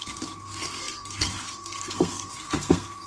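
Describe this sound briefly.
Roasted peanut pieces and caramel being kneaded by a plastic-gloved hand in a ceramic bowl: faint, irregular crunching and rustling with a few louder knocks.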